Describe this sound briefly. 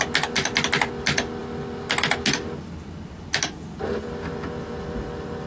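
Tandy TRS-80 Model 4D's 5.25-inch floppy drives running as the computer boots from disk.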